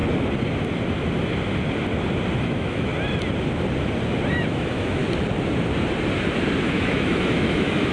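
Steady rush of surf with a few short, high chirps scattered through it.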